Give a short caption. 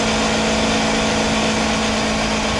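Kawasaki Versys 650's parallel-twin engine running at a steady cruise, heard from on board the motorcycle.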